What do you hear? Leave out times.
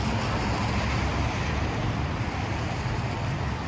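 Steady wet street noise: road traffic and the hiss of rain, with a low rumble underneath.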